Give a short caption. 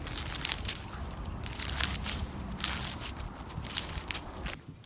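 Floam, slime packed with foam beads, squeezed and kneaded in the hand, the beads crackling and crunching in quick irregular bursts.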